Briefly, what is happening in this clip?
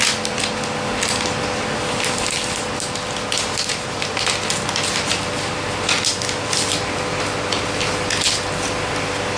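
Sheets of paper being folded and creased by hand: crisp crackles and rustles at irregular intervals.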